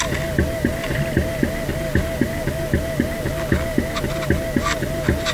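A rhythmic mechanical sound picked up underwater by a camera's housing: a wavering tone that rises and falls about four times a second, with a tick on each cycle and a few sharper clicks.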